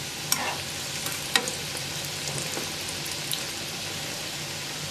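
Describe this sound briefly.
Rounds of pişi dough deep-frying in hot oil in a frying pan, sizzling steadily.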